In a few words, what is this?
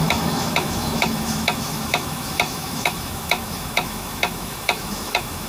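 solar toy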